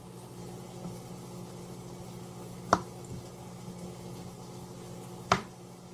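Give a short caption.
Knife cutting olives into quarters on a wooden cutting board.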